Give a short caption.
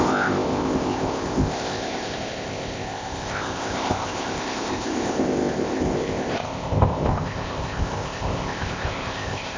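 Small ocean waves breaking and washing up a sand beach, with wind buffeting the microphone in a steady low rumble.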